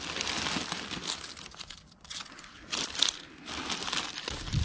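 Clear plastic bag crinkling and rustling as it is handled and worked open by hand, with a brief lull about two seconds in.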